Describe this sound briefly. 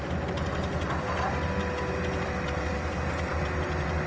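Crawler excavators' diesel engines running steadily while digging.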